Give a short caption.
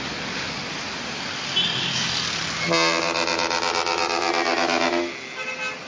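Road traffic with an engine running.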